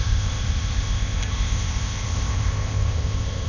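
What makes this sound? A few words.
train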